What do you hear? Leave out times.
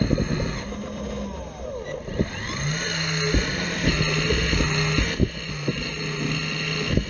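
Caterpillar 235 excavator at work: a steady engine drone with repeated short knocks and clanks.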